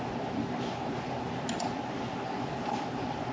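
Scattered clicks from a computer mouse and keyboard, including a quick pair about one and a half seconds in and another pair near the end, over a steady low background hum.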